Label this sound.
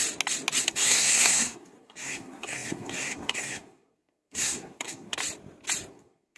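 RC car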